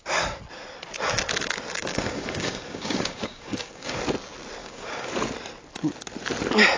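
Rustling and scraping of riding gear against rocks and the fallen motorcycle, with a pinned rider's heavy breathing as he strains to free his trapped leg, in irregular bursts every second or so.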